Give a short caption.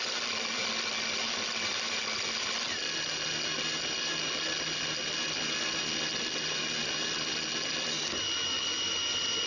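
Small electric motor and gear drive whining steadily at a high pitch, its tones shifting in steps a few times as the speed or load changes.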